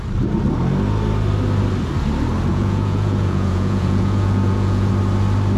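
Can-Am ATV engine revving up about a second in and held at high revs with its wheels spinning, as the quad, stuck in a deep mud hole, fails to climb out.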